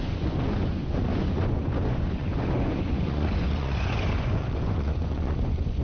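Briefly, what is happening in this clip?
Loud, steady wind rumble on the microphone of a camera on a moving car, over road and traffic noise.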